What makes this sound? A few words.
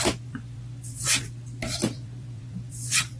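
trading cards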